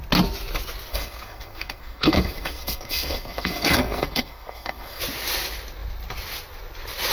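Plastic engine cover of a BMW F10 M5 being pulled up off its mounts by hand: three sharp pops or knocks, the loudest about four seconds in, with faint rustling of handling between them.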